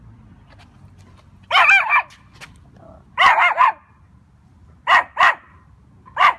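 Seven-month-old Maltese puppy yelping and barking in a high voice while it fights the leash: two longer wavering yelps about one and a half and three and a half seconds in, then several short, sharp barks.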